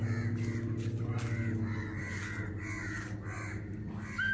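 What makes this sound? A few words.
animal call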